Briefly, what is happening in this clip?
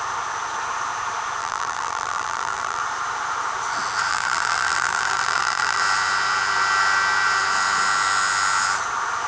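Jool Tool rotary sharpening system running steadily, with steel pressed against its spinning abrasive disc in grinding passes.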